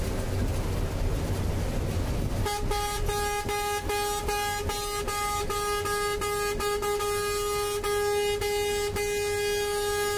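Low road and wind rumble from a moving vehicle. About two seconds in, a single steady horn note starts and is held for about eight seconds with faint ticks through it, then cuts off suddenly.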